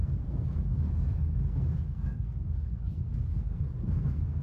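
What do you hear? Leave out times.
Steady low rumble inside a Caltrain Gallery bilevel passenger car running at speed, its wheels riding the rails.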